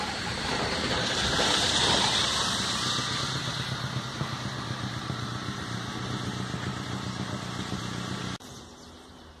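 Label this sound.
vehicle engine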